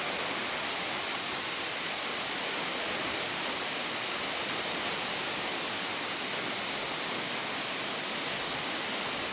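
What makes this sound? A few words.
waterfall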